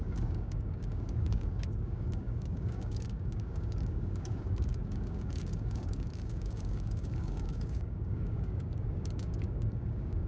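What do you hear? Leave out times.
Steady low rumble of a car driving, heard from inside the cabin: engine and tyre noise, with scattered light ticks and a few brief thumps.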